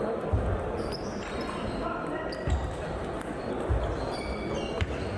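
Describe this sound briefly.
Table tennis balls clicking sharply off bats and tables in rallies in a large, echoing sports hall.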